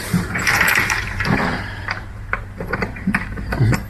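Scattered light clicks and plastic scraping from a headlamp lens and housing being handled while a retaining clip is pushed onto the edge to hold the two halves together.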